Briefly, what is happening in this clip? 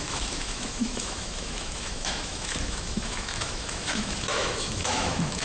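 Scattered light taps and clicks, like footsteps and small objects being handled on a gritty floor, over a low steady rumble.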